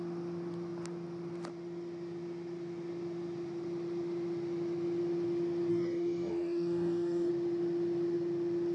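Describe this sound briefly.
Ducane gas furnace running with its burners lit: a steady mechanical hum with one strong, constant tone.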